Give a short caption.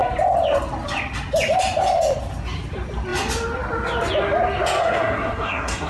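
Spotted doves cooing.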